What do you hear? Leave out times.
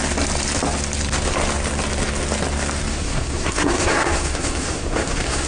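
Fresh gym chalk blocks being crushed and crumbled by hand into powder: soft, irregular crunching and crumbling, over a faint steady low hum.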